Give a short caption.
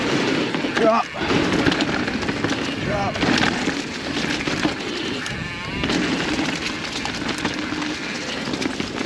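Orbea Occam LT mountain bike ridden fast down a steep, rocky dirt trail: continuous tyre roar and rattling of the bike over rock and dirt, with wind buffeting the microphone.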